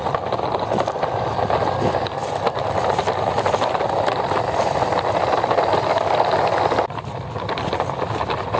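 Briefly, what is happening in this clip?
Red plastic toy dump truck pulled on a string over dry grass and cracked, dry earth: its plastic wheels and body rattle and crunch steadily along the ground.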